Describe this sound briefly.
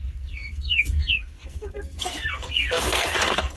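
Dry straw and stalks rustling and crackling as they are fed by hand into a clay tandoor oven over glowing embers.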